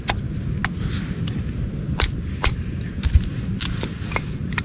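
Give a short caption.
Small sticks being snapped and split into kindling: a dozen or so sharp cracks at uneven intervals over a low, steady background noise.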